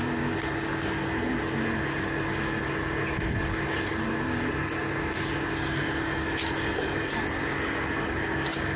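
Steady mechanical hum with a few constant tones, like a machine running, with one brief low thump about three seconds in.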